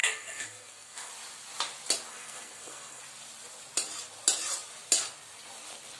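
Metal spoon stirring and scraping thick carrot halwa in an aluminium kadai, knocking sharply against the pan about six times at uneven intervals. A low, steady sizzle of the cooking mixture runs underneath.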